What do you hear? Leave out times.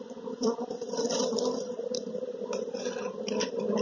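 A dense cluster of honeybees buzzing close to the microphone, a steady hum with scattered clicks from handling.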